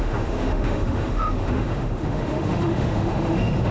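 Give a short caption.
Narrow-gauge railway carriage running along the track, heard from inside the carriage: a loud, steady rumble of wheels on rail with occasional faint clicks.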